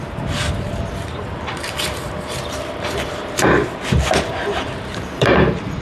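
Kitchen knife chopping through smoked ribs onto a wooden cutting board. A few light cuts and scrapes come first, then two loud chops about two seconds apart in the second half.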